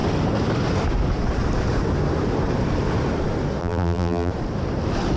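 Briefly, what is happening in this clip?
Heavy ocean surf breaking and washing over rocks, with wind buffeting the microphone; a continuous loud rush.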